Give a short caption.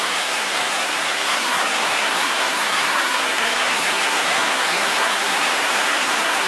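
Holme Force, a small woodland waterfall, with water rushing and splashing steadily down over rocks.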